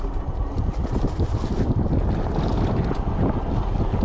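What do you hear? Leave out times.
Wind buffeting the microphone on a moving electric bike, over a steady low rumble with frequent small knocks and rattles from riding over a rough trail.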